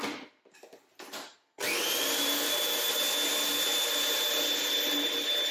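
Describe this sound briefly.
Kenwood food processor chopping walnuts, basil and mint for pesto. A few knocks and rattles as the feed-tube pusher is fitted.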